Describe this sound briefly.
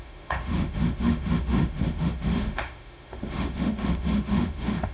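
Rolling pin rolled back and forth over a plastic lace placemat on a soft clay slab, pressing the lace pattern into the clay: about seven strokes of a low rumbling roll with a fine rapid patter, several starting with a sharp click.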